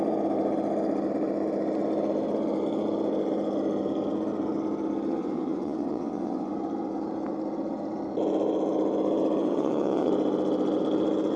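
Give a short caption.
Electric motor and gear drivetrain of a radio-controlled scale crawler truck whining steadily as it drives.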